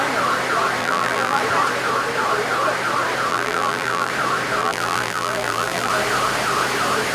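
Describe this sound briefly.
Car alarm sounding a fast, continuous rising-and-falling warble.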